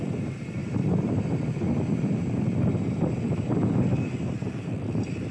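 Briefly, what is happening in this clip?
Wind buffeting the microphone on a fast downhill ride, a loud rumbling rush with no let-up.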